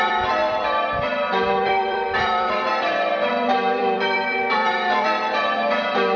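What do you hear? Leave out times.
Ring of eight church bells, cast by John Taylor of Loughborough, being rung full-circle in the English style: a steady, unbroken run of bell strikes one after another.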